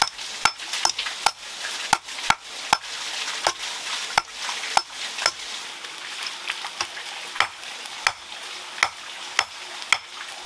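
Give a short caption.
Hammer blows on a red-hot iron bar laid on a stone anvil, hand forging.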